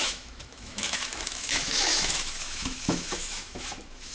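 Hands opening a sealed Panini Immaculate Baseball card box: wrap and cardboard crinkling and rustling, with a few small knocks as the box is handled.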